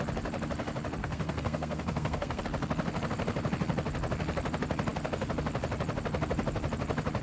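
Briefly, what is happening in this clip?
Multirotor drone's motors and propellers heard close up, a steady fast-pulsing whir with a constant pitch.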